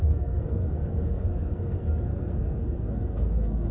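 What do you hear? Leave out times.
Steady low rumble of a moving road vehicle, running on without a break.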